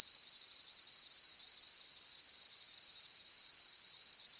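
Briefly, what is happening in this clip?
Crickets chirping in a faint, steady, fast-pulsing trill.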